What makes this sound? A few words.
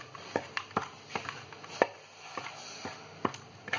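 metal pan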